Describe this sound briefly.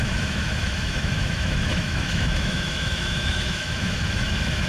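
Triumph sport-touring motorcycle engine running under way, its ignition pickup coil just replaced, with a steady low rumble and wind rush.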